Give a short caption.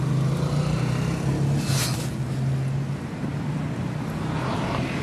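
An engine running steadily with a low hum.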